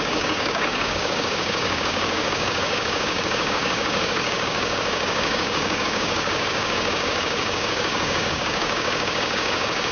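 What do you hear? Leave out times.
Oliver tractor engine running steadily, close by, while its front loader lifts a heavy lathe hung from a strap.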